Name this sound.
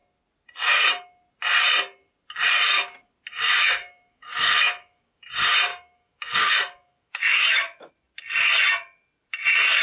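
metal file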